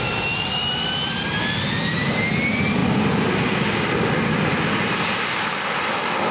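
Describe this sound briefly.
Harrier jump jet's Pegasus turbofan running at high power: a loud roar with a steady high whine.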